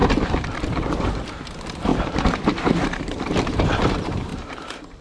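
Mountain bike riding fast down a rough dirt-and-rock trail: a steady rumble of tyres on the ground and wind on the microphone, with many sharp knocks and rattles as the bike hits roots and rock edges. It eases a little near the end.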